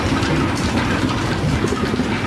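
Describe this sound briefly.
Belt-driven metal shaper running, its ram stroking back and forth as the tool cuts an angled face on a metal block: a steady mechanical clatter with recurring clacks.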